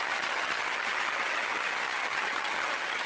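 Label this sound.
audience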